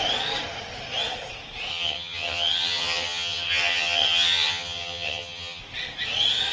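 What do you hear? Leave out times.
LaTrax 1/18-scale electric RC car driving in repeated bursts of throttle, its motor and drivetrain whining higher in pitch with each burst.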